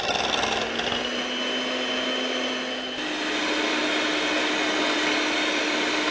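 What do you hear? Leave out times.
Electric hand mixer beating heavy cream in a glass bowl to soft peaks.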